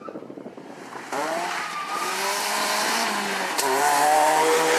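Rally car engine revving hard as it comes on at speed, its note rising, dropping briefly with the gear changes and rising again, louder as it closes in. A single sharp pop or crack comes near the four-second mark. Faint wind noise comes before the engine cuts in about a second in.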